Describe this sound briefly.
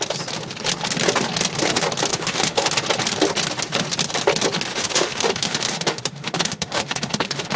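Heavy rain and hail beating on the roof and windshield of a 2015 Nissan Murano, heard inside the cabin.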